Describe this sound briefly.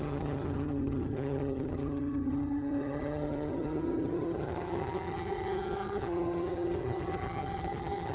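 Race motorcycle engine at full throttle, heard from the bike itself. Its pitch climbs and drops back sharply at each upshift.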